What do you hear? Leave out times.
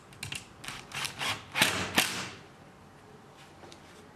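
A cordless drill driving screws in short, clattering bursts into the back panel of a walnut mirror frame.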